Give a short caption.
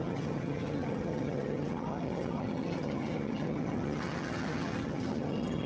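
Busy roadside street noise.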